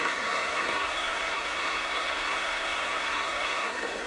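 Boxford STS three-phase lathe spindle running at its top speed of 1500 RPM: a steady whine of several tones from the geared headstock, which is called a little bit noisy. About four seconds in the tones stop and the machine runs down.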